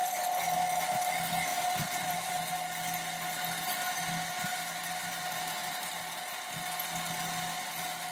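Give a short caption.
Juki home sewing machine running steadily while free-motion quilting, its motor whine holding one pitch under the rapid stitching of the needle.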